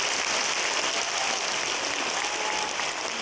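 Applause from a large audience: dense, even clapping that eases slightly toward the end.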